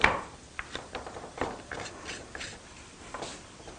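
Wooden cheese press being pressed down on cloth-wrapped curd to squeeze out the whey: one sharp wooden knock about a quarter second in, then a run of lighter knocks, clicks and rubbing.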